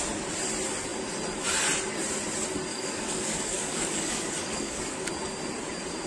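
Steady rush of flowing stream water, with one short, louder hiss about two seconds in.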